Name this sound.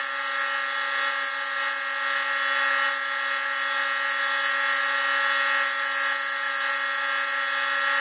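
belt grinder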